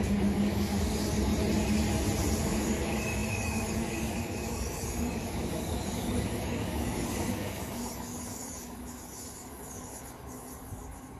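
London Northwestern Railway Class 350 electric multiple unit running past on the rails and moving away, a steady motor hum over wheel-on-rail noise, fading over the last few seconds.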